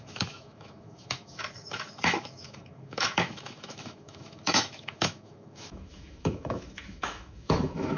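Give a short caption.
Kitchen handling sounds: a plastic tray of beef mince and a metal spoon knocking and scraping on a wooden cutting board, with scattered clicks, taps and crinkles of plastic packaging.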